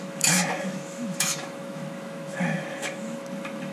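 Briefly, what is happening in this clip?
Metallic clicks and clinks of a ratchet wrench tightening the nuts of an exhaust pipe clamp on a catalytic converter's outlet pipe.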